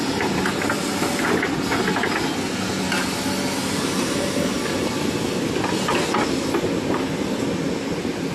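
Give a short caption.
Excavator's diesel engine running steadily while its bucket pushes and scrapes soil back into a hole.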